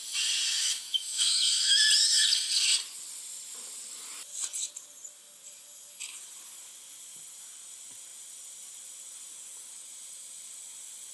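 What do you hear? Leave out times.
Surgical suction running with a steady hiss.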